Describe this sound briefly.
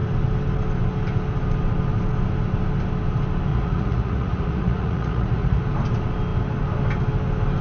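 Excavator's diesel engine running steadily, with a deep drone and a constant higher hum, heard from inside the operator's cab. A few faint clicks come through now and then.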